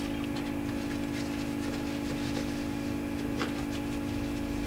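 A steady low hum, with a few faint clicks and rustles from a small piece of paper being folded and wiped against the model's tail surfaces.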